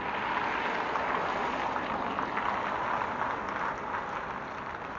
Метро Ленинский проспект, Москва, Россия - Near Leninsky Prospekt metro station
Near Leninsky Prospekt metro station. You can hear cars driving on wet asphalt, people walking, it's snowing. Warm winter. Day.